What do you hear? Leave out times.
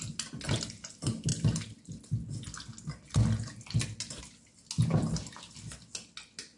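Hands squishing raw chicken legs around in a wet marinade in a stainless steel pot, in irregular bursts.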